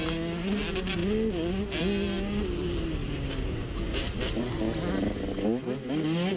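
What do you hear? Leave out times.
Motocross bike engine heard from on board, revving hard and falling back again and again as the rider accelerates, shifts and slows through the track's straights and turns.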